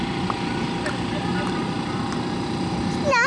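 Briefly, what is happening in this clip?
A young girl's high-pitched voice.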